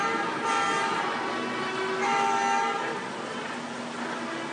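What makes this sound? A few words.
truck horn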